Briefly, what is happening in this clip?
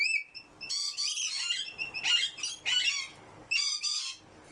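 Lorikeets giving shrill, screeching calls: quick runs of short rising and falling notes in several bouts, with short lulls between them.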